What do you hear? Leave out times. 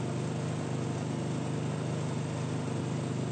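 Molar 3500 gasoline generator engine running steadily.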